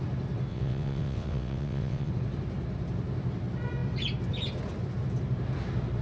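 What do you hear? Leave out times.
Budgerigars chirping.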